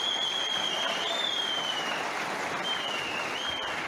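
Audience applauding steadily. A high whistle sounds over the clapping twice, one long and wavering and then a shorter one.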